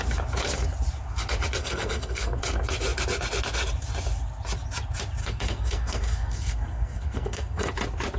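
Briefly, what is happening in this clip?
Small ink dauber dabbed and rubbed along the edges of a folded book-page paper pocket.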